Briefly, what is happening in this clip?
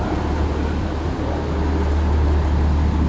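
Steady low rumble of the M8 Greyhound armoured car's six-cylinder engine idling.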